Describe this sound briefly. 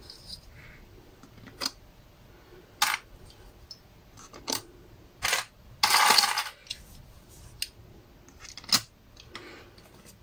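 Clips being handled and clamped onto the album's glued pockets to hold them while the glue sets: scattered clicks and light knocks.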